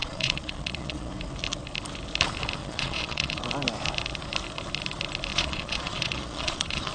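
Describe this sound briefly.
Gravel bike rolling over a rough track, heard from a camera on the handlebars: a dense clicking rattle from the tyres and bike over the surface, over a steady low wind rumble.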